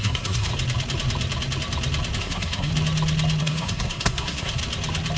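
Cessna 310's left engine, a six-cylinder Continental, being cranked over by its starter in a steady run of rapid strokes, its pitch rising a little, without starting. A sharp click sounds about four seconds in. The engine won't start because fuel is spraying from the flow divider vent, which points to a torn flow divider diaphragm.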